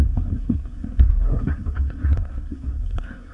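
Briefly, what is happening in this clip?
Wind rumbling on the microphone with scattered knocks and thumps from the hull of an aluminium jon boat as people move about in it.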